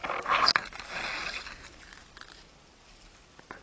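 Rustling and scraping of bankside grass close to the microphone: a burst in the first second and a half, then a few faint clicks.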